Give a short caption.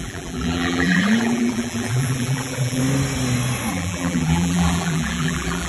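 Off-road competition 4x4's engine revving under load.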